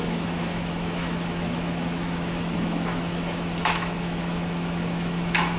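Carrom striker flicked across the board, with a sharp wooden click about four seconds in as it strikes the carrom men and a smaller click a second and a half later. A steady low hum runs underneath.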